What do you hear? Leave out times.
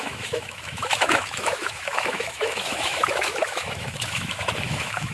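Water splashing and sloshing in the shallows as fish caught in a net flap about and the net is dragged out of the water, a run of irregular small splashes.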